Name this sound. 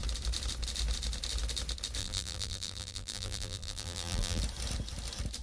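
typewriter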